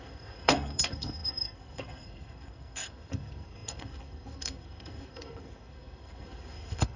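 Metal clinks and ticks from a C-clamp hold-down being tightened into a milling machine table's T-slot, its screw handle turned by hand. Two sharp, ringing clinks come a little over half a second in, followed by scattered lighter ticks.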